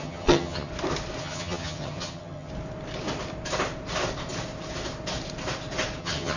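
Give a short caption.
Laptop keyboard being typed on.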